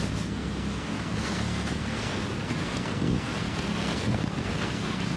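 Wind buffeting the microphone, over a steady low engine hum from street traffic.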